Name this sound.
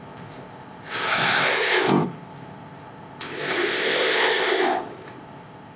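drill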